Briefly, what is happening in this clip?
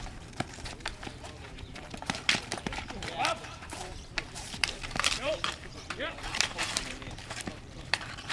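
Street hockey play on asphalt: hockey sticks clacking sharply and often against the ball and the pavement, with players' indistinct shouts now and then.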